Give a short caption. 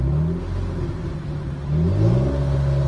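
Muffler-deleted 3.2-litre V6 of a 2015 Jeep Cherokee Trailhawk idling and revved several times.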